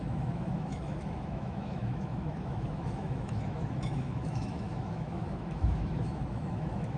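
Light clinks of a metal spoon against a bowl and tableware, a scatter of short taps over steady dining-room noise. A single dull thump comes about five and a half seconds in.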